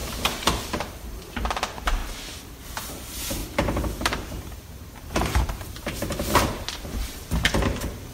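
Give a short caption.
Slow footsteps on a hardwood floor.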